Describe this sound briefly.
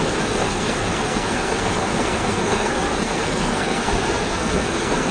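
Stream water rushing over rocks in small rapids, a steady loud rush.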